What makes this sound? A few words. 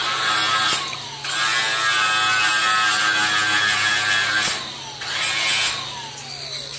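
angle grinder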